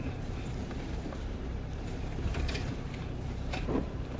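Off-road 4x4's engine running low and steady, heard from inside the cabin as the vehicle crawls down a rocky, slippery track, with a few short knocks and thumps as it jolts over the rocks, the loudest near the end.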